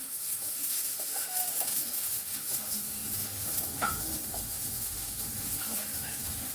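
Wooden spoon stirring baked beans in a stainless steel saucepan, over a steady sizzle of mushrooms frying in butter in the pan alongside. One light knock about three and a half seconds in.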